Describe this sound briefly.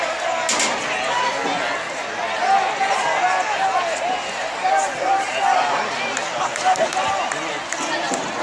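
Football crowd: many voices talking and shouting at once.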